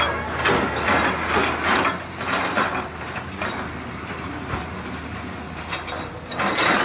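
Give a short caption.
Long-arm hydraulic excavator working: a steady engine hum under repeated clanking and creaking from the boom and bucket.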